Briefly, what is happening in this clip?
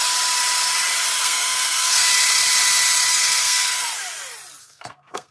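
Wire wheel on a handheld power tool brushing a copper ingot clamped in a vise: a steady high whine with a scrubbing hiss. It comes in two long runs, each winding down with falling pitch.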